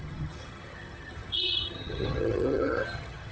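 A single short metallic clink with a brief ring about one and a half seconds in, as a Seagate 2.5-inch laptop hard drive in its metal caddy is set down on the metal cover of the laptop's optical drive. A fainter low-pitched sound follows for about a second.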